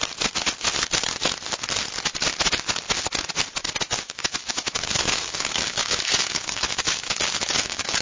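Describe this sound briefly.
Dense, fast clatter of clicks and knocks from wood stud-wall framing work.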